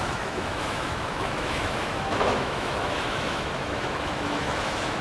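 Steady water wash and wind noise on the microphone over the low running of a center-console boat's twin 300 hp outboard motors as it cruises past. A brief louder blip comes about halfway through.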